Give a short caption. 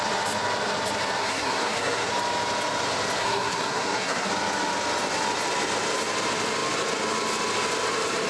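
Diesel locomotives moving slowly past at close range: engine and rail noise with steady, slowly wavering high tones throughout.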